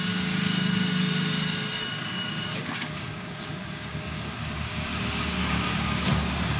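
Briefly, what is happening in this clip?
Canon imageRUNNER 2206 copier running a copy job just after Start is pressed: a steady motor whir and hum.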